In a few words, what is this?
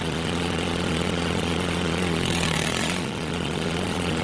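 tractor engine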